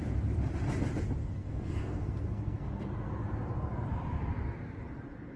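The last cars of a double-stack container freight train rolling past, a heavy rumble of wheels and cars that dies down about four and a half seconds in as the end of the train clears.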